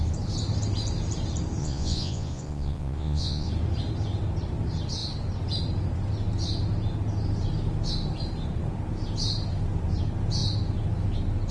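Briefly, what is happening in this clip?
Small birds chirping and twittering over a steady low hum of distant city traffic.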